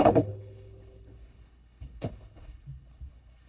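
Metal pliers put down on a wooden tabletop: one sharp clatter at the start, with a short ringing tone that dies away over about a second and a half. A few faint light taps follow as the work is handled.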